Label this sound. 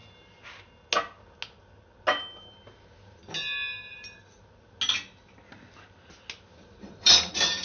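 wood stove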